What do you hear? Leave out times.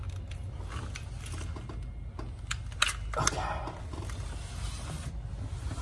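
Scattered clicks and plastic handling noises as a timing light's inductive clamp is fitted onto a spark-plug wire, over a steady low hum.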